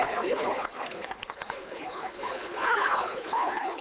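Outdoor chatter of a gathered crowd of adults and children talking over one another, with a few light clicks about a second in.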